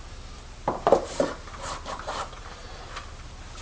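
Hands handling a gimbal and its packaging box: a few light knocks and rustles about a second in, then softer ones a little later.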